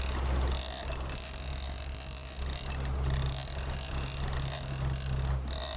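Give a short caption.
Boat engine running steadily under way, a low steady hum with water and wind rushing over it.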